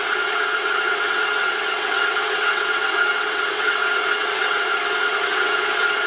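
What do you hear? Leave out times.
Brushless electric motor driving an oil pump on a test rig, running at a constant speed with a steady whine.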